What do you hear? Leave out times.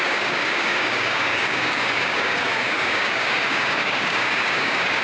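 Heavy rain pouring steadily onto the ground and potted plants, a dense even hiss.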